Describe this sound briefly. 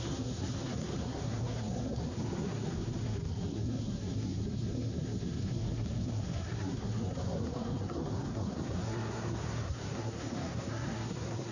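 Wind buffeting the microphone over the steady drone of a small motorboat running under way on a river.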